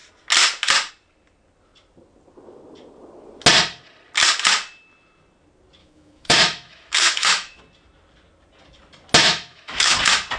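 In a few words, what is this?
air gun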